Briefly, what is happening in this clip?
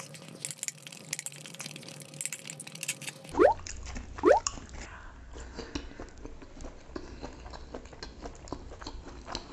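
Close-miked eating: chewing and slurping noodles, with many small clicks of a fork and spoon against a plate.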